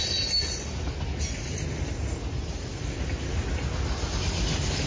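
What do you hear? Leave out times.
Freight train of boxcars and autorack cars rolling steadily past. Its wheels on the rails make a continuous deep rumble, with high-pitched wheel squeal coming and going over it.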